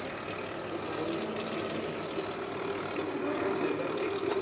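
Cutaway car engine teaching model turning over, its pistons, timing belt and pulleys running with a steady mechanical whir and light ticking.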